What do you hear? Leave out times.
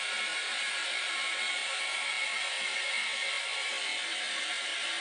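Toilet flush water, pitched up into a high, steady hissing rush of running water with no bass.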